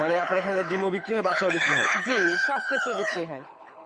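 Tiger chickens in a poultry shed, a rooster crowing with clucking around it, heard together with a person's voice; a thin high note of the crow trails off in the second half.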